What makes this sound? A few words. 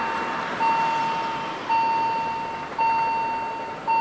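crossing bell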